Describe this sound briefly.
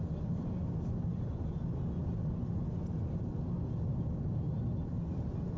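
Car driving along at a steady speed, heard from inside the cabin: a constant low hum of engine and tyre road noise.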